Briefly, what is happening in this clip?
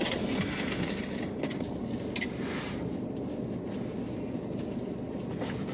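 Soft clicks and knocks from someone moving about inside a car, over a steady low rumble.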